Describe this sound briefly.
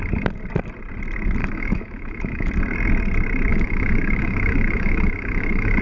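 Mountain bike rolling along a dirt trail: a steady, muffled rumble of tyres and wind, broken by frequent clicks and knocks as the bike rattles over bumps.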